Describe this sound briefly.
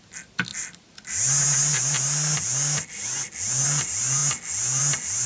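Small brushed DC motor whirring in short runs, with a high hiss over a low steady tone.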